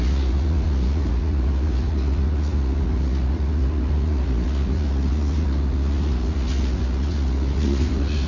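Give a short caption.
A steady low hum, unchanging throughout, with no speech over it.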